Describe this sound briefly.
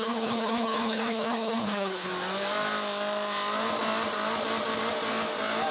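Maruti Gypsy 4x4 engine revved hard and held high as the stuck jeep tries to claw out of a deep mud pit.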